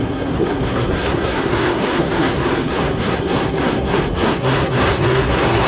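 Car-wash spray jets hitting a car in a Ryko Velvet Touch 2000 tunnel wash, heard from inside the car: a dense rush of water on the windshield and body, pulsing about four times a second as the jets sweep across, and growing louder. A steady hum lies under it early on and fades out.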